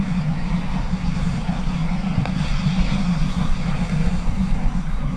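A steady low mechanical hum, with one light tap a little under two and a half seconds in, which fits a putter striking a golf ball.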